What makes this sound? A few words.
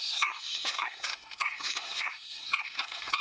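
puppy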